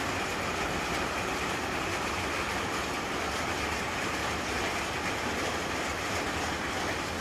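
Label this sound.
rain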